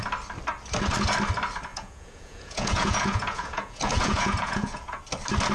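Small mini bike engine being pull-started again and again: about four cranking bursts of roughly a second each, the engine turning over and sputtering but not catching.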